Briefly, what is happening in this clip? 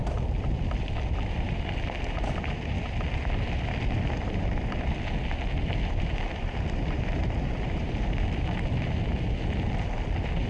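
Mountain bike riding along a dirt and gravel trail: steady rush of wind on the microphone over the rolling crunch of the tyres, with scattered small clicks.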